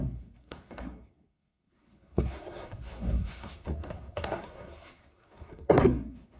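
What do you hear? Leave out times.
Flat-pack furniture boards being handled and shifted about, with a string of irregular knocks, thuds and scrapes as the panels bump and slide against each other and the floor.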